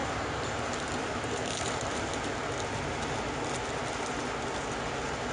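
Clear plastic sleeve crinkling and rustling as a paper warranty card inside it is flexed and slid out, with a burst of crackles about one and a half seconds in and small scattered clicks after, over a steady hiss.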